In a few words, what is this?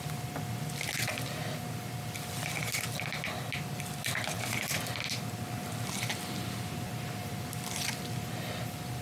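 gloved hands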